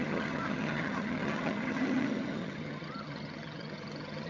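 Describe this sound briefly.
JCB backhoe loader's diesel engine running.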